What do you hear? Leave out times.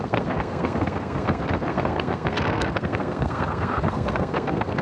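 Wind buffeting the phone's microphone aboard a fast-moving motorboat, mixed with the rush of water past the hull.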